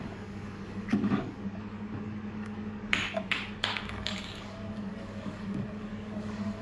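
Hard plastic parts of a prototype valve assembly being handled: a knock about half a second in, then a quick run of sharp clicks and clacks a little past the middle, over a steady low hum.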